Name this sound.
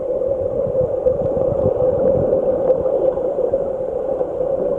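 underwater water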